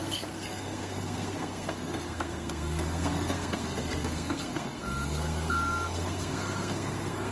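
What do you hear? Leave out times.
Komatsu D85EX crawler dozer's diesel engine running steadily under load as it pushes earth and rock.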